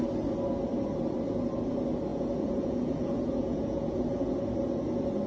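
Steady mechanical drone with a constant hum, unchanging throughout; nothing from the pour itself stands out.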